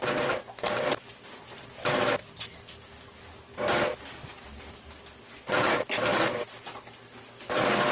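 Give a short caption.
Domestic sewing machine stitching a lining seam in short runs, starting and stopping about fifteen times, including backstitching in two spots.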